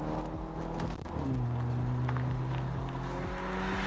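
Stage 2 Skoda Octavia VRS 230's turbocharged 2.0-litre four-cylinder pulling hard at full throttle through its Magnaflow downpipe exhaust, the revs climbing. A quick DSG upshift about a second in drops the pitch, and the revs then climb again.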